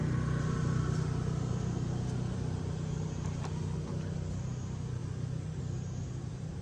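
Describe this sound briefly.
A motor engine running steadily in the background.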